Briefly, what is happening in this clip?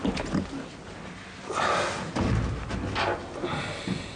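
Scattered knocks, scuffs and scrapes of people and gear moving through a cramped bunker passage.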